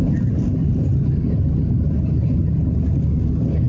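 Steady low rumble of a Boeing 737-700's CFM56-7B turbofan engines at climb power, heard inside the cabin from a window seat beside the wing, just after takeoff.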